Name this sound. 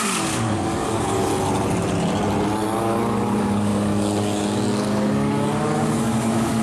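race car engine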